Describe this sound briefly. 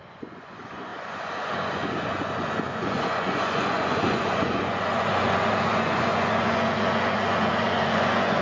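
The Cummins 855 cubic-inch six-cylinder diesel of a New Holland Versatile 9684 four-wheel-drive tractor, running under load while pulling a ripper.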